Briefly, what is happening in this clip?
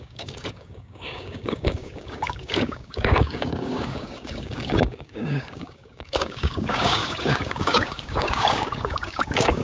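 Sea water splashing and sloshing against the side of a small boat, with scattered knocks.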